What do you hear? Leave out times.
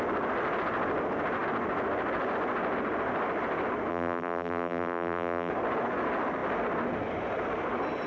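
Steam locomotive 4472 Flying Scotsman, an LNER A3 Pacific, running at speed with a steady, unbroken noise.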